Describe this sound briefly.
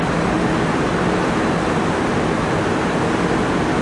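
Steady diesel engine noise from a harbour tug working alongside, with a low hum.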